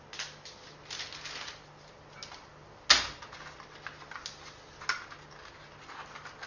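Scattered handling noises of a flexible ruler and paper on a workbench: light clicks and rustles, with one sharp knock about three seconds in.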